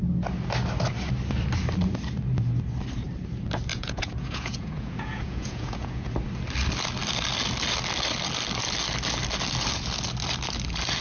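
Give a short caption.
Keys of a Vissles LP85 low-profile optical-mechanical keyboard pressed in quick runs of light clicks.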